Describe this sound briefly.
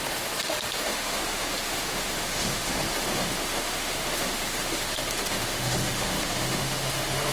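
Steady rain pattering on a flooded street, with vehicles driving through standing water.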